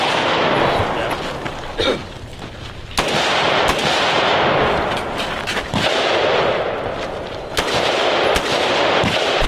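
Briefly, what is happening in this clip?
Gunfire on a shooting range. A few faint shots come first.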